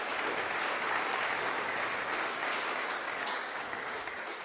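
Audience applauding a conference talk, steady clapping that fades out near the end.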